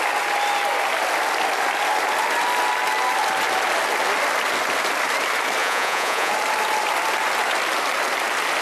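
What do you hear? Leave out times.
A large outdoor crowd applauding steadily, with a few voices calling out over the clapping.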